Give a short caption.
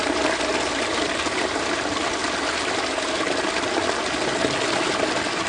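A 1939 Bolding three-gallon automatic urinal cistern flushing on its own.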